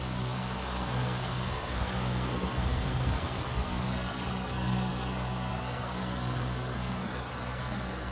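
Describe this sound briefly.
Steady outdoor background hiss with a low, even hum underneath.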